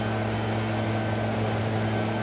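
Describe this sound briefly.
Steady mechanical hum of a running motor.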